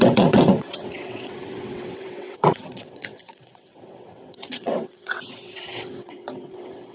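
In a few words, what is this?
frying onions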